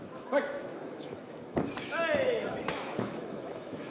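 Kickboxing strikes landing: a few sharp slaps of kicks and gloved punches, bunched near the middle, over short shouts from the crowd and corners.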